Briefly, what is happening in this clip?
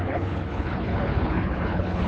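A steady low engine drone in the background, even in level throughout.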